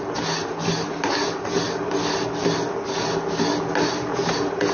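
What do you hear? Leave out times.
Spatula scraping and stirring black sesame seeds as they dry-roast in a pan, in rhythmic rasping strokes. A steady hum runs underneath.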